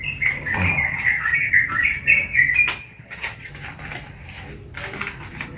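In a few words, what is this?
bird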